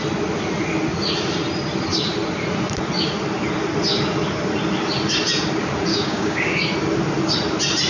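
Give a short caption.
Steady buzzing hum of a large swarm of disturbed honeybees in flight around their comb, with short high birds' chirps scattered throughout.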